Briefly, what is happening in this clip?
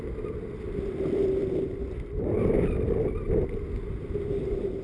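Wind buffeting the microphone of a skier's body-worn camera on a fast downhill run, with the skis scraping over packed snow. The rush rises and falls with the turns.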